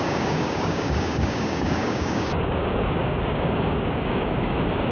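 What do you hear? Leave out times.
Loud, steady rush of whitewater pouring down a rock-slab slide. The sound shifts abruptly in tone and loudness a few times.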